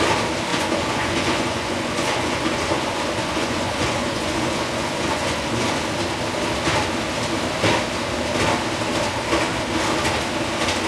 FACTORY Industrial Shredder
Here is an industrial shredder which is shredding shoe sole for recycling purposes.